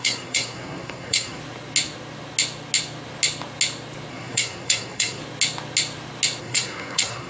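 Typing on a Huawei MediaPad tablet's touchscreen keyboard: an uneven run of light, faint clicks, one with each keypress, about two to three a second.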